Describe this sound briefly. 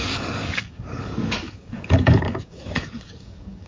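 Paper being handled on a craft table.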